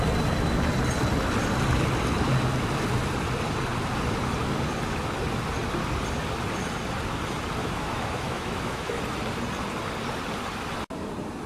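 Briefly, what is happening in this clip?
Hess Swisstrolley 5 trolleybus passing close on a cobbled street, over a steady rumble of tyres and street traffic.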